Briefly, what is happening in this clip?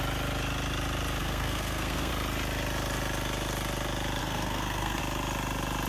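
Small engine of a walk-behind power weeder (mini rotary tiller) running steadily under load as its rotary tines churn the soil.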